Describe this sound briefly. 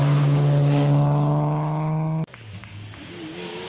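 Rally car engines run hard in two separate shots. First a car is held at high, steady revs as it approaches.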